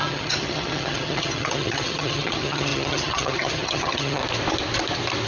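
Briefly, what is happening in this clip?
Light clinks and taps of a metal spoon against a sauce bowl and plastic plates as sauce is spooned out, over a steady low mechanical hum from the stall's kitchen.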